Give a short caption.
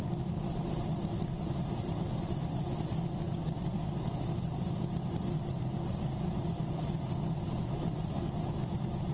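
Steady cabin noise inside a Boeing 777-300ER in level flight: the low drone of its GE90 turbofan engines mixed with the rush of air past the fuselage, unchanging throughout.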